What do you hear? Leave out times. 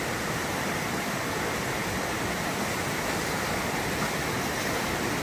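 Fast river water rushing and churning through a standing wave: a loud, steady, unbroken rush of whitewater.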